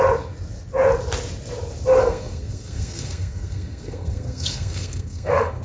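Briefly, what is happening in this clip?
A dog barking.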